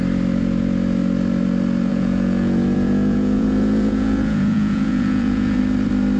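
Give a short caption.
A 2022 Ducati Hypermotard 950 SP's 937 cc L-twin engine under way, its pitch rising and falling several times as the rider accelerates and backs off the throttle.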